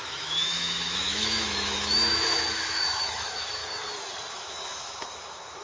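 Flyzone Beaver RC model plane's electric motor and propeller spooling up for takeoff. Its whine rises in pitch over the first two seconds and is loudest about two seconds in, then fades as the plane climbs away.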